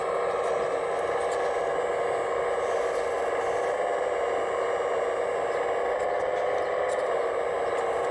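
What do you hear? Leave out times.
Hydraulic pump of an RC model Case CX85 rail excavator whining steadily, its pitch wavering slightly as the boom and grapple are worked.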